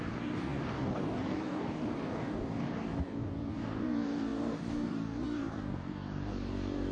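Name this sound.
dirt bike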